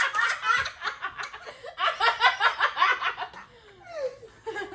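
Several people laughing together in quick, pulsing bursts. The laughter dies down about three and a half seconds in, and a few quieter giggles follow.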